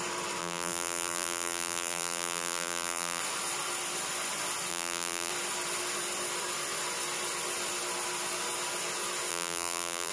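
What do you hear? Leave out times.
Bandsaw mill sawing a hard teak beam on its log carriage: a loud, steady machine noise of the running band blade and carriage, with little change throughout.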